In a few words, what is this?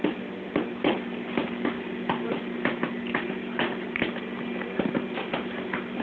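clicking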